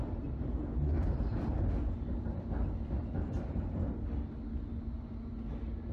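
London Underground S Stock train running through a tunnel, heard from inside the carriage: a steady low rumble of wheels on rail with a steady hum over it and a few sharp clicks from the track. It eases off a little about halfway through.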